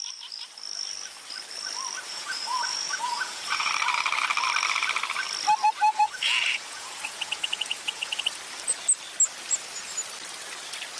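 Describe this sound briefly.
Pondside chorus of frogs, insects and birds calling: chirps, trills and croaks overlapping.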